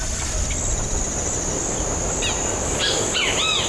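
Countryside ambience: birds chirping, with several short curved calls in the last second and a half, over a steady high-pitched insect drone.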